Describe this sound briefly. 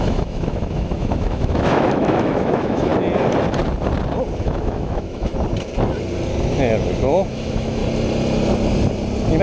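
Suzuki V-Strom motorcycle engine running on the road.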